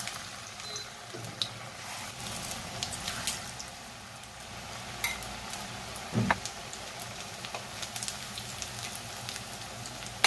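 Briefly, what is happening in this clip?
Onion pakoras (gram-flour fritter batter) deep-frying in smoking-hot oil in a kadai.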